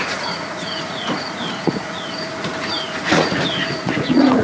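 Cavalier King Charles spaniel puppies scampering and tussling, their paws scuffling and knocking on the floor, louder a little after the middle and near the end. A bird chirps a short falling note over and over in the background.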